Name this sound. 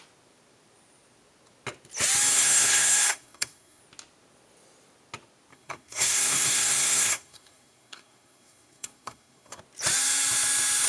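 power drill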